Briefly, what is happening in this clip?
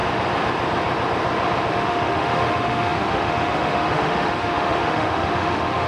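Loud, steady din of running engine-room machinery.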